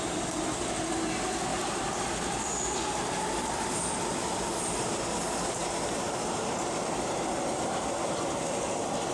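MTR Kwun Tong Line M-Train (Metro-Cammell electric multiple unit) running slowly through an underground station without stopping. A steady rolling rumble of wheels on rail comes through the platform screen doors, with a few brief high squeaks.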